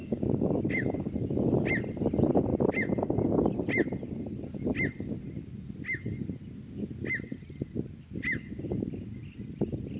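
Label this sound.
bird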